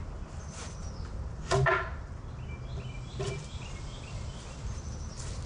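Footsteps on dry grass, with one loud, ringing wooden knock about two seconds in as a wooden beehive box is set down, and a lighter knock a second and a half later.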